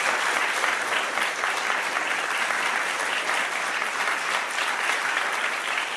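Congregation applauding steadily: sustained clapping from a large audience in a reverberant sanctuary, welcoming the guest speaker.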